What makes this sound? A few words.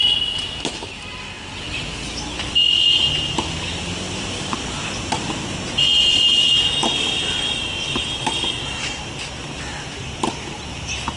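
tennis ball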